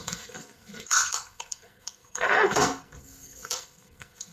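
Clear plastic film over a diamond-painting canvas crinkling and rustling under the hands as a tape measure is laid across it, with a couple of sharp taps about a second and about two and a half seconds in.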